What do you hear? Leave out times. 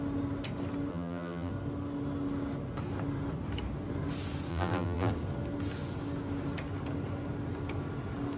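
Toe-lasting machine at work lasting a leather boot upper over the toe of the last: a steady machine hum with a pitched tone that comes and goes, broken by about eight short, sharp hisses as it cycles.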